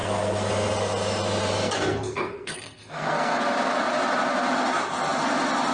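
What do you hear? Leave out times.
Metal-cutting band saw running and cutting through a steel flat bar, a steady hum with cutting noise.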